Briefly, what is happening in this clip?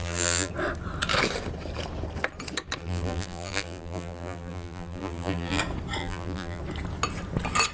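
Metal spoons and forks clinking and scraping against ceramic soup bowls in irregular clicks, the sound of eating soup from a bowl.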